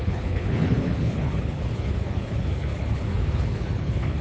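Steady low rumble and background hubbub of a large, busy exhibition hall, with no single sound standing out.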